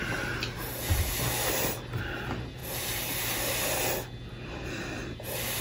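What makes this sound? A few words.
straw blowing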